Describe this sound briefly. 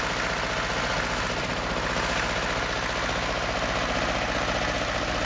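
A small two-stroke chainsaw engine, fitted as a starter, fires with rapid clatter and revs up, cranking the DVSŠ-16 tractor's two-cylinder air-cooled diesel.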